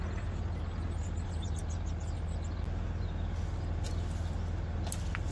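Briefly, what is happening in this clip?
Goodman heat pump's outdoor unit running with its Copeland scroll compressor: a steady low hum with no change in level. Faint scattered high ticks sit above it.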